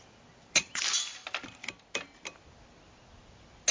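Kalibrgun Cricket 2 Tactical .22 PCP air rifle fired twice, about three seconds apart: each shot is a sharp crack followed at once by a louder burst that fades over about half a second. A few light clicks come between the two shots.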